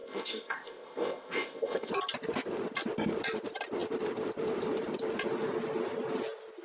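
Marinated meat chunks tipped from a steel bowl into a cooking pot, sliding and dropping onto the vegetables with wet rustling and small clinks of the bowl on the pot, and one sharp knock about three seconds in. Then gloved hands press and spread the meat in the pot.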